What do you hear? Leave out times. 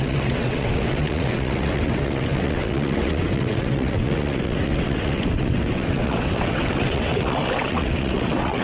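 Open shoreline ambience of wind and gently moving shallow sea water.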